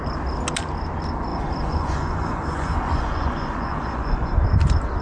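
An insect chirping in a steady pulsed rhythm, about four chirps a second, over a low rumble. A sharp click comes a little under a second in, and a few soft knocks and thumps near the end.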